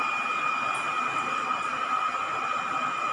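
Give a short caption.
Aquarium aeration running: a steady hiss with a constant high-pitched whine from the air pump feeding the tank's sponge filter.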